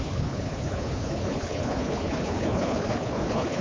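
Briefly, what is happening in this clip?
Steady roar of breaking surf.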